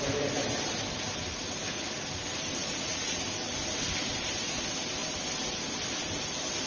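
Steady, even rushing hiss with no breaks, strongest in the high range.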